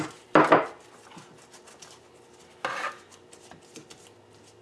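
Kitchen clatter: a small ceramic ramekin and a pastry brush knocking against a metal baking pan and set down on a stone countertop, a loud pair of knocks within the first second and another about three seconds in, with light tapping between.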